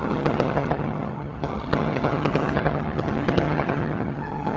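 Gunfire: many rapid, irregular shots, several of them close together, in an exchange of fire between police and gunmen.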